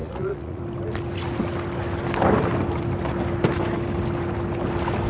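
Boat engine running steadily with a held hum, over sloshing water and wind on the microphone, with a couple of faint knocks.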